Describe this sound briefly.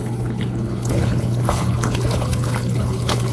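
Wooden spoon stirring ground meat and tomato sauce in a large aluminium pot: wet squelching and scraping with many small irregular clicks, over a steady low hum.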